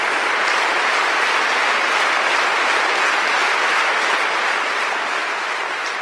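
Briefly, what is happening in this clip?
Audience applauding steadily.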